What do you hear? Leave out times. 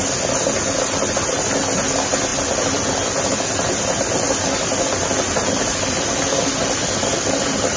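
Hot oil sizzling steadily around spiral-cut potatoes on skewers as they deep-fry in a pan.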